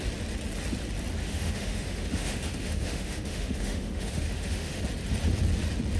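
A car driving on a wet highway in heavy rain, heard from inside the cabin: a steady low rumble of road and tyre noise, with rain hitting the windshield and body.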